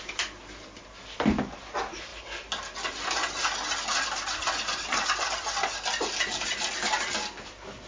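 A small spoon stirring and scraping around a stainless steel mixing bowl, a quick dense run of clinks and scrapes lasting about four seconds, after a single sharp knock about one and a half seconds in.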